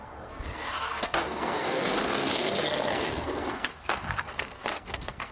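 Skateboard wheels rolling on asphalt, growing louder as the board comes closer, with a sharp clack about a second in. Near the end come several clacks and knocks as the board hits the ground and the rider steps off.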